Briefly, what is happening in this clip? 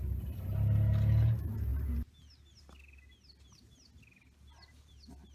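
Engine of a stopped game-drive vehicle running, a steady low rumble.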